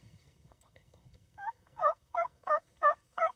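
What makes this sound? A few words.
turkey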